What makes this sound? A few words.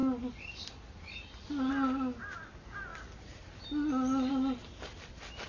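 animal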